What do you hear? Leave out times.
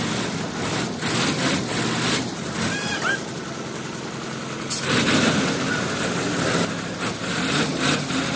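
Diesel engine of a self-loader truck running steadily as the truck is manoeuvred into position, with several short hisses from its air brakes.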